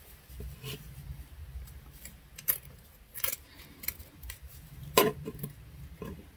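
Scissors making a few faint, separate snips through cotton bandana fabric, the loudest a little before the end; the scissors are kind of dull.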